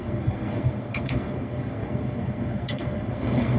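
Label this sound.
computer mouse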